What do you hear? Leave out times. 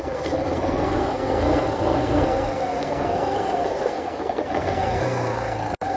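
Motorcycle engine running while riding, its pitch rising and falling several times as the throttle is worked.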